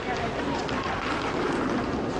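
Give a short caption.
Inline roller hockey play: skate wheels rolling on the rink floor, with a scatter of sharp clacks from sticks hitting the puck and the floor, under a background of voices echoing in the arena.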